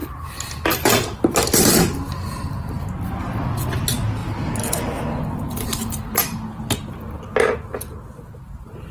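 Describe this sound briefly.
Metal tools and valve parts clinking and knocking on a Case 188D diesel cylinder head as a valve spring compressor is worked and springs, retainers and keepers are taken off and set down on a steel bench: a dozen or so sharp clicks at uneven intervals.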